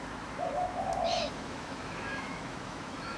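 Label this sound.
birds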